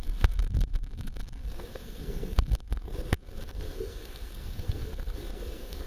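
Underwater sound picked up by a camera held below the surface: a muffled, steady low rumble of moving water with scattered faint clicks and pops.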